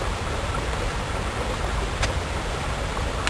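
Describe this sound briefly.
Steady, even outdoor hiss like rushing water.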